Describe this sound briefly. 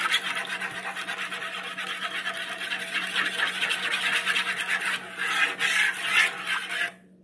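Metal spoon stirring a thick liquid marinade in a mixing bowl, scraping steadily against the bowl's bottom and sides.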